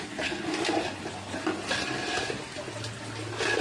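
Metal spoon stirring and scraping mud crab pieces in wet masala inside a metal pot, a run of irregular scrapes and knocks against the pot.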